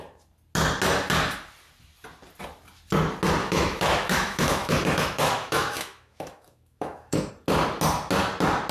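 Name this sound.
hammer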